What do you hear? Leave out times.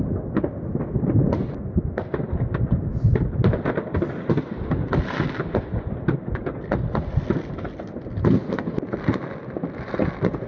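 Many fireworks going off around a neighbourhood at once.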